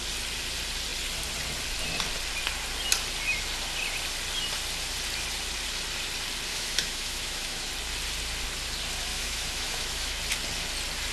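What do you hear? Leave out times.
Chicken frying in hot oil in a cast iron skillet: a steady, rain-like crackling sizzle. A few sharp clicks of metal utensils against the pan come as the pieces are turned.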